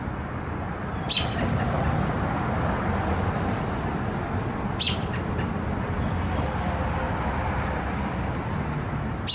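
American robin giving three short, sharp calls, one every three to four seconds, with a few faint thin high notes in between, over a steady low background hum.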